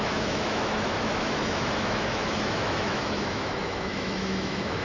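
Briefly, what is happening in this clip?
An RC flying wing's 850kv brushless electric motor and 12x8 propeller running under power in flight, picked up by the onboard camera under loud, steady wind rush over the microphone, with a faint steady hum from the propeller.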